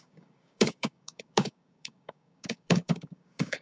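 Typing on a computer keyboard: a dozen or more separate key clicks at an uneven pace as a line of code is typed.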